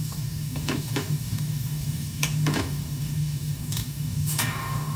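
Steel spatulas tapping and scraping on a teppanyaki iron griddle over a light sizzle, with about half a dozen short clicks and one ringing metallic clank near the end. A steady low hum runs underneath.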